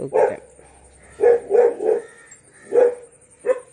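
A dog barking, about six short barks at uneven intervals.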